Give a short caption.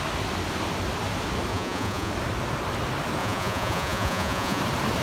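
Fast-flowing river rushing over stones below a waterfall.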